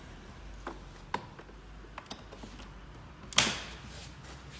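Seat Leon's plastic door trim panel being handled and fitted back onto the door: a few light clicks, then one sharp, loud knock about three and a half seconds in.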